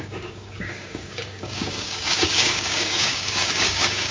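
Cardboard packaging being opened and a plastic-wrapped inner box being slid out of its carton. There is light handling at first, then a rustling hiss from about one and a half seconds in.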